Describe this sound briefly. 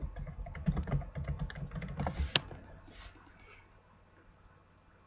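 Typing on a computer keyboard.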